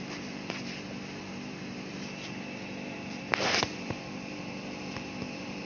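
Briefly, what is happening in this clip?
Midea wall-mounted electric fan running.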